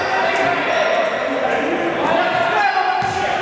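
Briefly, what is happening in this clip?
Live basketball play in a gym hall: the ball bouncing on the wooden court, sneakers squeaking in short high bursts, and players and spectators calling out. Everything echoes in the hall.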